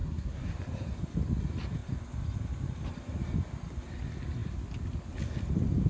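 Low, uneven rumble of wind buffeting the microphone of a handheld camera on a moving bicycle, with road noise and a couple of faint clicks.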